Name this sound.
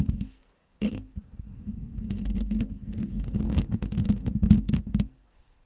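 mic scratching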